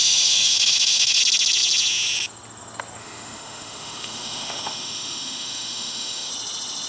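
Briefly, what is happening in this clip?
Cicada singing: a loud, shrill, pulsing buzz that rises and falls in loudness.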